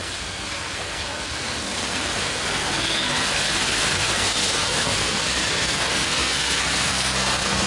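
Tyres hissing through water on a wet road as vehicles pass, the hiss swelling twice, about halfway through and near the end, with a low engine hum under the second swell.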